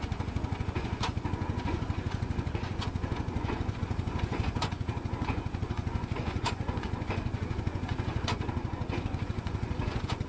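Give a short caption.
Vintage belt-driven threshing machine running steadily while sheaves of grain are fed into it: a dense mechanical din with a fast, even pulse underneath and a few sharp clicks.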